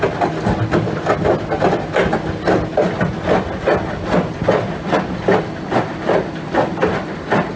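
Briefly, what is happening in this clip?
Bosch Serie 4 VarioPerfect washing machine (EcoSilence Drive) turning its drum during the main wash: water sloshing and patting against the door glass in soft irregular splashes over a steady low motor hum.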